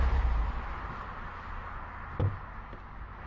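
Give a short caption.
Street traffic around a parked car: a low steady rumble.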